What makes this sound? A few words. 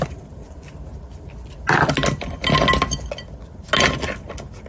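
nuts in bowl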